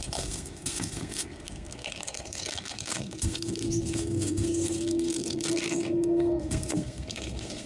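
Plastic packaging of a whole raw chicken being cut open with a knife and crinkled as the bird is pulled out onto aluminium foil: irregular crackling and tearing rustles.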